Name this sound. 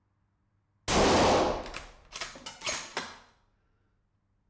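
rifle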